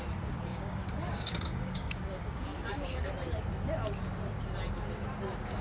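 Indistinct background voices of people talking, with a few light clicks and clinks, over a steady low rumble.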